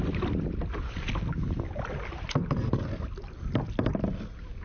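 Wind rumbling on the microphone, with scattered short knocks and clicks.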